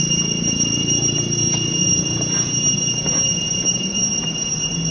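Cicadas droning in dense tropical vegetation, a steady high-pitched whine with no break.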